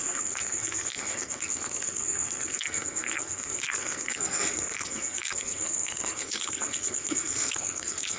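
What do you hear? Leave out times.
Close-up eating sounds of two people eating rice and mutton curry by hand: chewing, lip smacking and wet mouth clicks, scattered irregularly.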